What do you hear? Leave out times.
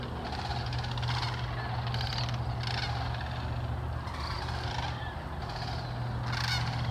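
A large flock of sandhill cranes calling: a continuous chorus of overlapping calls, with many short calls standing out, over a low steady rumble.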